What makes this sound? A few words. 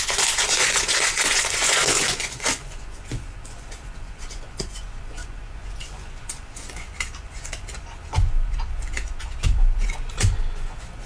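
card pack wrapper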